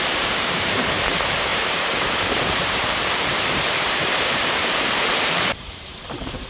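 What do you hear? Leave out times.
Muddy river in flood rushing past concrete bridge piers: a steady, loud rush of turbulent water.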